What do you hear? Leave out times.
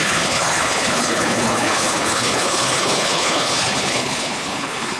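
Airbus A320-214's CFM56 turbofan jet engines on landing approach.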